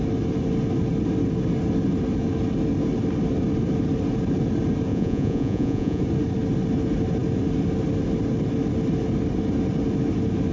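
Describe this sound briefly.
Steady in-flight cabin noise of an Airbus A320neo airliner: a loud, even rush of engine and airflow noise.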